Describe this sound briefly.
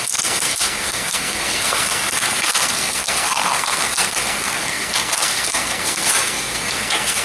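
Square origami paper units crinkling and rustling in the hands as they are slotted together into a modular kusudama: irregular light crackles and ticks.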